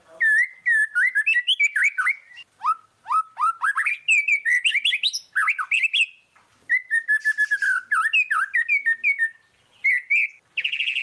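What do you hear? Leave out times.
White-rumped shama (murai batu) singing: a continuous run of varied phrases of clear whistled notes, quick pitch glides and rapid trills.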